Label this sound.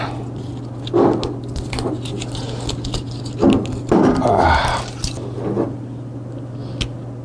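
bottle cork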